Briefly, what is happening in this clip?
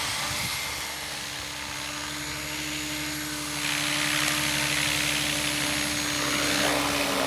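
Electric RC helicopter (Gaui Hurricane 550 with a Scorpion 4020 brushless motor) flying, with a steady whine from the motor and drive and whooshing rotor blades that swell louder several times as it passes and manoeuvres.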